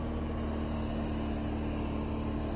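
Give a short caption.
Kawasaki Brute Force ATV's V-twin engine running as it is ridden along a gravel trail.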